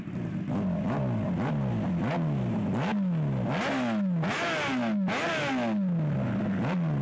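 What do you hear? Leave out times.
Kawasaki Ninja ZX-10R's inline-four engine being revved while the bike stands still.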